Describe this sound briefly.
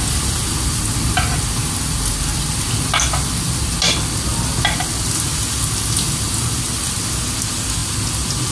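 Potato-and-chicken cutlets shallow-frying in hot oil in a flat pan, a steady sizzle.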